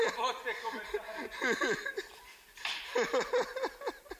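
A person laughing in three short bouts of quickly repeated, pitched 'ha' sounds.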